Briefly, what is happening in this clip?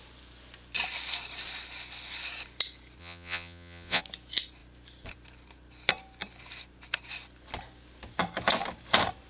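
Wey Mark II fly reel's pawl check clicking in a rapid buzz as the spool is spun by hand.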